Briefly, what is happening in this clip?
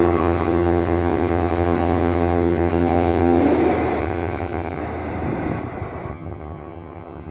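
Diesel locomotive engines droning as a train approaches on the line.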